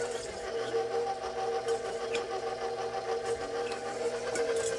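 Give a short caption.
A few clicks and knocks as the paddle attachment is fitted.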